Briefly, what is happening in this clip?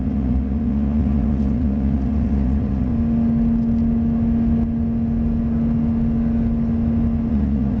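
Airbus A320's jet engines heard inside the cabin during the climb after takeoff: a steady drone with a strong, even hum over a low rumble.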